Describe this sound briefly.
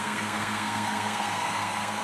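Claas Cougar 1400 self-propelled mower running at steady working revs while mowing grass, its engine and spinning mower units making a dense, even din.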